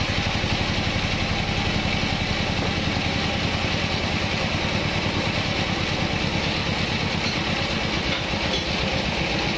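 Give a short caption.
Large vertical bandsaw mill running steadily, a continuous mechanical drone with a rattle.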